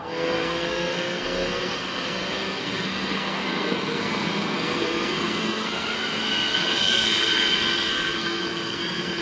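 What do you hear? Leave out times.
Gulfstream G550 business jet's twin Rolls-Royce BR710 turbofans running at taxi power.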